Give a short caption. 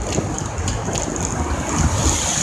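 Road and wind rumble from a vehicle moving through city traffic, with frequent knocks and rattles on the microphone as the camera shakes.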